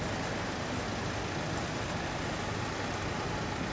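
Steady road traffic noise on a busy street, with a low hum of car engines beneath it.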